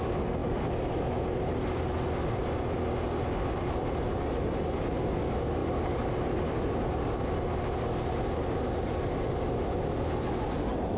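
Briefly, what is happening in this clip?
Go-kart engine running at racing speed, heard from on board over a dense low rumble of wind and chassis vibration.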